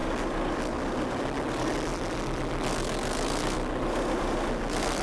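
BVP-1 (Czechoslovak-built BMP-1) tracked infantry fighting vehicle running steadily as it drives, its V6 diesel engine giving a loud, even rumble.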